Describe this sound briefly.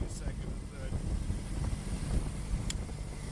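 1924 Bullnose Morris Cowley's four-cylinder side-valve engine pulling away from a stop, with the whine of its straight-cut gearbox's intermediate gears. A short rising whine comes first.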